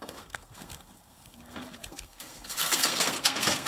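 Clicks and metal clatter, then a loud scraping rattle near the end, from a folding aluminium loading ramp being handled on a pickup's tailgate. A brief voice-like sound comes in the middle.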